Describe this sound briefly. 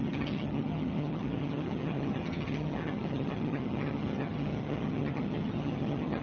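Cabin noise of a city bus under way, heard from inside: a steady engine and road drone with a low tone that drifts slightly in pitch, and a few brief clicks and rattles from the fittings.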